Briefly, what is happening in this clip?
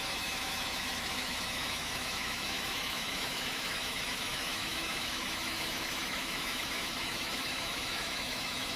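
Large band sawmill's blade cutting lengthwise through a teak log, a steady, noisy sawing sound.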